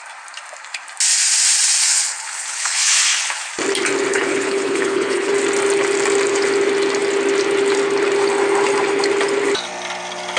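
Onion broth hissing and bubbling in a frying pan over a steady hum. About nine and a half seconds in, a capsule coffee machine's pump starts a buzzing hum as it dispenses hot water into a glass cup.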